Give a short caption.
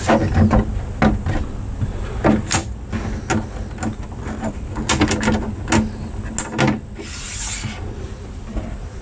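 Irregular clicks and knocks from a VHS cassette being handled against an NEC VN-31 video cassette recorder and its front-panel buttons being pressed, with a couple of brief swishes.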